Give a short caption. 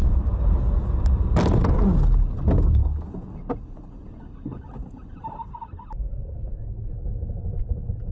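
Dashcam audio from inside cars driving on snowy, slushy roads: a steady low road and engine rumble.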